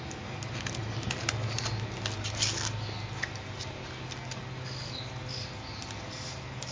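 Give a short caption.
A golden retriever puppy chewing a dry stick.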